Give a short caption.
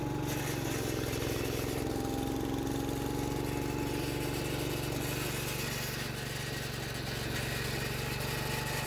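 John Deere 112 garden tractor's single-cylinder engine running steadily under load while driving a rear-mounted tiller through dry, stony soil. The engine note shifts slightly a couple of times as the load changes.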